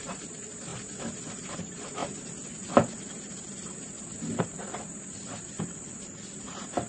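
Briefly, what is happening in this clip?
Light scattered knocks and taps of wooden rifle stock pieces being handled and set down on a workbench while finish is rubbed into the wood with a cloth, over a steady high-pitched tone.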